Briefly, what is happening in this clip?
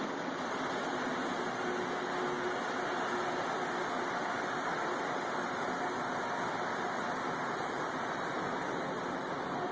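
Bombardier MR-73 rubber-tyred metro train pulling into a station platform: a loud, steady rumble and hiss from its running gear as it passes and slows to a stop.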